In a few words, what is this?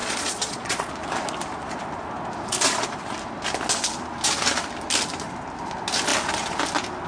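footsteps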